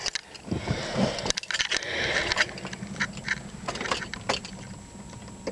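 Clatter and key jingling of a driver settling in and putting the key in a car's ignition, then a steady low hum from about two and a half seconds in once the ignition is switched on, before the engine is cranked.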